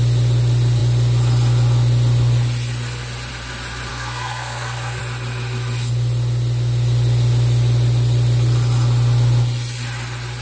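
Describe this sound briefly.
A Wilmont LB1000 2x72 belt grinder running with a steady low motor hum while a steel knife blade is ground on the belt, with a hiss of abrasive on metal.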